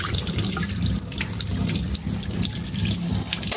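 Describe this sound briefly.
Tap water running steadily over vegetables in a plastic basket in a stainless-steel sink.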